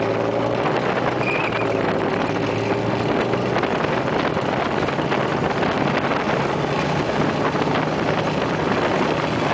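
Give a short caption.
The FAMOS ten-cylinder diesel engine of a BVP M80A tracked infantry fighting vehicle running under way, heard up close from on top of the vehicle.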